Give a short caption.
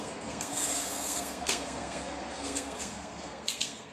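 Eating by hand: fingers working rice and leafy salad on a plate and carrying it to the mouth, with chewing and a few small clicks.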